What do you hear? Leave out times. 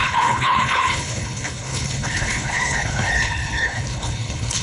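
Rooster crowing.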